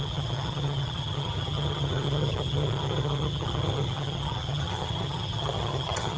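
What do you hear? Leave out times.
Insects, likely crickets, chirring in a steady high-pitched tone over a low, wavering background hum.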